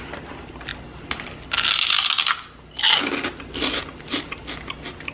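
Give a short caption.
A pork rind being bitten and chewed.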